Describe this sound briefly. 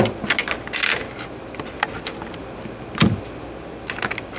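Irregular small plastic clicks and taps from fingers handling a Lego minifigure.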